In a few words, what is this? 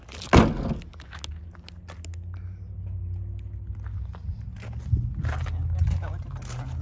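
car door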